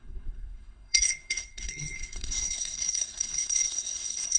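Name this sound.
dice in glass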